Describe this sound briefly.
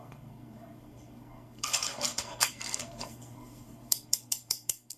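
Pink plastic toy doctor-kit pieces being handled and knocked together on a wooden table.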